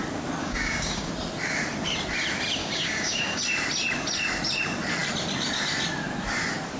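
Outdoor birds calling: scattered short calls, with a quick run of repeated short high chirps, about four a second, in the middle.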